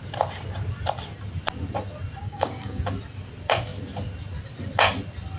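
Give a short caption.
Kitchen knife slicing crushed garlic cloves on a wooden cutting board.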